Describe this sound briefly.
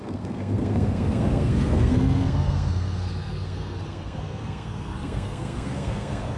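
Amtrak passenger train passing close by.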